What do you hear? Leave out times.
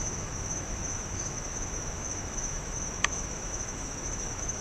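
Night insects such as crickets trilling steadily in one continuous high band over the trail camera's hiss.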